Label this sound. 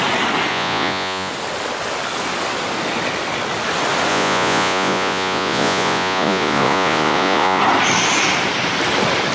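ocean waves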